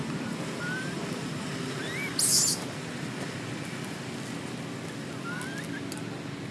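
Outdoor ambience: a steady low rumble with faint short rising chirps every second or so, and a brief sharp hiss about two seconds in.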